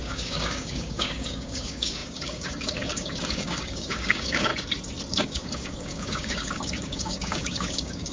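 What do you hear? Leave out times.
Kitchen faucet running a thin stream into the sink while cured goose breasts are rinsed under it by hand, with small drips and splashes throughout.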